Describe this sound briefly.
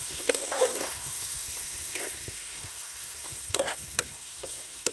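Chicken pieces frying in a pot, stirred with a metal ladle that clinks and scrapes against the pot.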